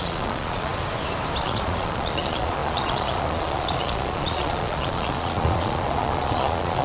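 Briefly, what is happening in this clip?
Small songbirds chirping in the background, with many short, high notes scattered throughout, over a steady low hum of distant city noise.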